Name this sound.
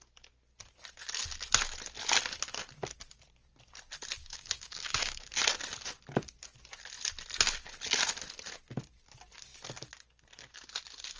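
card pack wrapper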